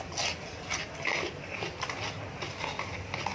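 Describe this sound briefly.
A person eating fried fish with raw lettuce and cucumber: chewing and crunching, with many short sharp clicks and snaps.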